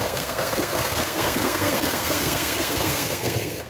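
A pair of racing bulls galloping through a flooded, muddy rice paddy, their hooves splashing and churning through the water and mud. The sound drops away suddenly near the end.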